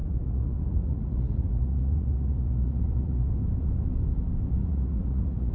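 Steady low rumble of tyre and wind noise inside the cab of a Ford F-150 Lightning electric pickup cruising at highway speed, around 110 km/h.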